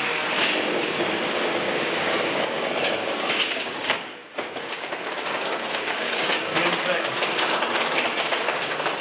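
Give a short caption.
3 lb beetleweight combat robots driving and clashing in the arena, with repeated knocks and clatters over a crowd's voices.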